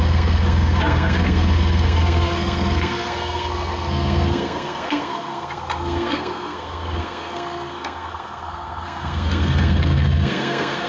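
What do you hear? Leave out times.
Kubota KX080-4 midi excavator's four-cylinder diesel engine running.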